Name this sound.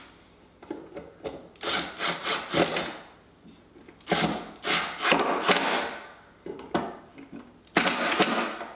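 impact driver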